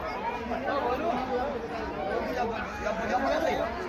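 Several people talking over one another: low, overlapping chatter with no single clear voice.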